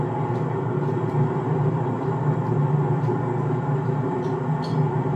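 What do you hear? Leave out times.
Car driving through city traffic: a steady low rumble of engine and road noise, with a few faint ticks.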